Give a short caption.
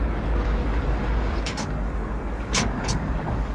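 Rocket engine running.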